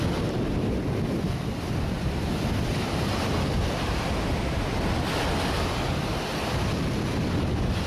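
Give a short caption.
Strong wind buffeting the microphone over the steady rush of breaking surf.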